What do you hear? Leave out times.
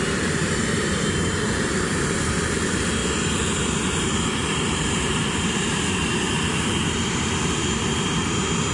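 Business jet's turbofan engines running.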